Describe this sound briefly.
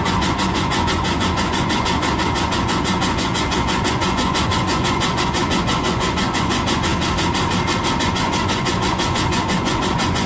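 Russell steam traction engine running steadily under load, belted to a paddle-bladed fan, with a rapid, perfectly even exhaust beat and no change in speed. A steady tone rides over the beat.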